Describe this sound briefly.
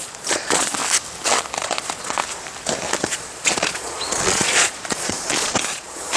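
Footsteps crunching and rustling through dry, matted grass, with irregular crackles.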